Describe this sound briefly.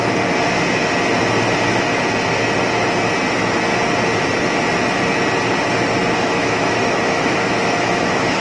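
Blown-film plastic extrusion machine running: a steady machine drone and rush of air with a faint constant whine.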